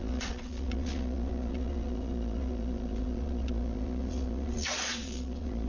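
Masking tape pulled off the roll in one short rasp about four and a half seconds in, with a small click near the start, over a steady electrical hum.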